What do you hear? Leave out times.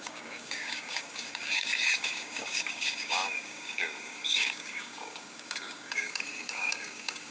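Playback from a small Sony voice recorder's speaker of an earlier take.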